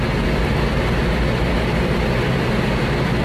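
Steady rushing background noise with a low hum under it, unchanging throughout.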